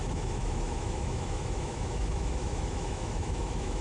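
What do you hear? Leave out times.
Steady low rumble of cabin noise inside a Chevrolet Captiva moving slowly in traffic, with the engine and the air-conditioning blower running.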